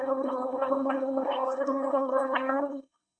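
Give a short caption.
A woman gargling warm salt water with her head tipped back, sounding a steady, voiced tone through the bubbling water.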